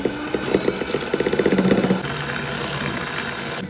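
Electric mixer beating egg yolks and sugar in a stainless steel bowl. The beaters clatter rapidly against the bowl for the first two seconds, then the motor runs more evenly and is switched off shortly before the end.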